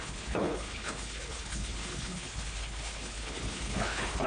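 Someone rummaging in a kitchen drawer: a couple of short clattering knocks right at the start, then a louder clatter about four seconds in as things in the drawer are shifted and a wooden cutting board is pulled out.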